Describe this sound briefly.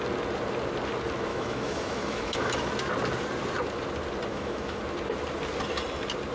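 Car driving on a wet road, heard from inside the cabin: a steady hiss of tyres and road noise that slowly fades.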